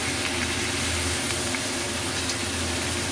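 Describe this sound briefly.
Beef pieces sizzling steadily as they sear in oil in a frying pan, over a steady mechanical hum.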